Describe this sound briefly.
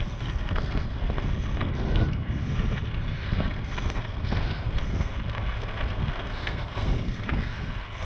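Wind buffeting a GoPro action camera's microphone during a mountain-bike ride, a steady rushing noise heaviest in the low end. Frequent small clicks and rattles from the bike run through it.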